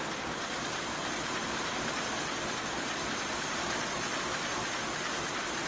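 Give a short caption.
Burmeister & Wain DM742 VT2BF90 seven-cylinder two-stroke marine diesel engine running, heard up close at its exhaust valve gear, rocker arms and valve springs working. The noise is loud, steady and dense.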